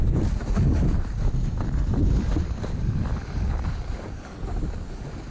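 Wind rumbling on the microphone over irregular crunching and scraping of steps and gear moving across snow.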